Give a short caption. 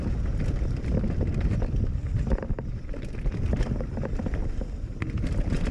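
Cross-country mountain bike rolling fast over a loose, stony trail: a steady low rumble of wind on the microphone and tyres on gravel, with frequent quick clatter and knocks as the bike jolts over stones.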